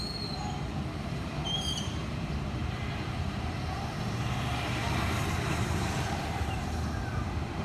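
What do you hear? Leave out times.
Road traffic: a steady low rumble.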